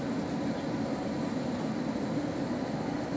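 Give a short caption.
Steady cabin noise inside an Airbus A380-861 in flight: a constant rush of airflow with the hum of its Engine Alliance GP7200 engines, heaviest in a low, even drone.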